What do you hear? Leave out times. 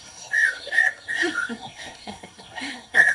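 A run of about six short, wavy whistled notes, mixed with lower clucking bird calls.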